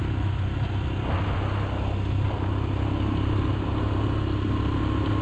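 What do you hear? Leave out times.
Royal Enfield Himalayan's single-cylinder engine running steadily as the motorcycle is ridden along a gravel road, under a steady hiss of tyre and road noise.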